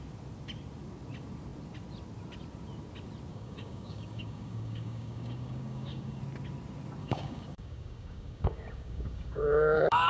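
Soccer ball struck hard in a free kick: one sharp thud, then a weaker thud about a second later. Near the end a man lets out a loud, drawn-out yell.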